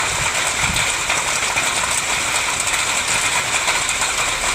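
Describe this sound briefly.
Steady rain falling on wet pavement, parked cars and foliage: a dense, even hiss of many small drop impacts.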